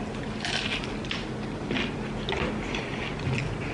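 Close-miked eating sounds: chewing, with scattered short wet mouth clicks and crackles as roti and curry are bitten and chewed.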